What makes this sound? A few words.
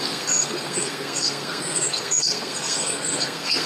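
animal chirps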